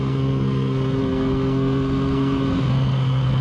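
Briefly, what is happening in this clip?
Motorcycle engine running on the move with wind rush.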